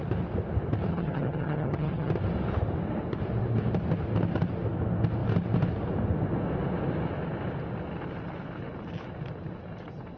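Fireworks barrage: a dense, continuous run of bangs from bursting shells, with sharp crackling through the middle, dying away over the last few seconds.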